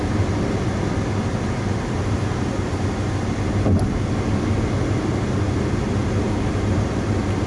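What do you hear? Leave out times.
A car driving at road speed.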